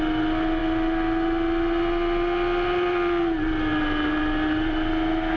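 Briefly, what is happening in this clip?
Suzuki GSX-R sportbike's inline-four engine at speed on track, heard from onboard.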